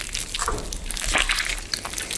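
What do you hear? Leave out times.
Irregular crunching and rustling.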